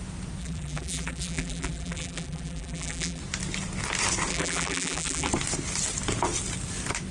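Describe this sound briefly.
Fragrance gift packaging being unwrapped by hand: paper or wrapping crinkling and tearing in several bursts, with small clicks and taps between pauses, over a faint steady low hum.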